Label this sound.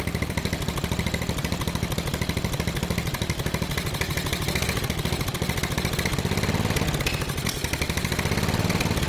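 lawn mower engine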